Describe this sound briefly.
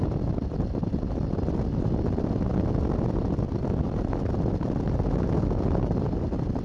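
Rotax 582 two-stroke engine of a Beaver RX550 float ultralight, heard from the open cockpit.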